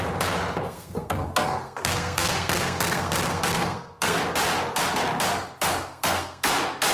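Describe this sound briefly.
Hammer driving nails into wooden floorboards: a few light taps.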